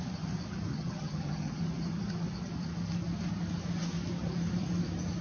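A steady low hum like an idling engine, with faint crackles and ticks above it.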